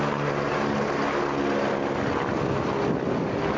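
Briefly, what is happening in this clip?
An engine running steadily: a pitched drone over a rushing noise.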